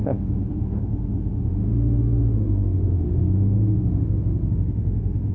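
Motorcycle engine running at low speed while the bike rolls slowly, with two gentle rises in engine speed, about two seconds in and again about three and a half seconds in.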